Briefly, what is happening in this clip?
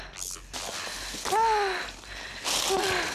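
Short wordless cries and gasps from people play-fighting with inflatable gloves.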